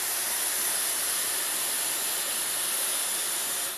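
Dyson Airwrap hair styler running with its curling barrel attachment: a steady rush of blown air with a thin high whine from its motor, cutting off suddenly at the very end.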